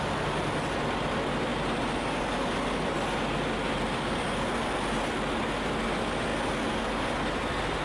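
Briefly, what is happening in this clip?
Semi truck's diesel engine idling steadily, a constant low drone with a dense hiss over it.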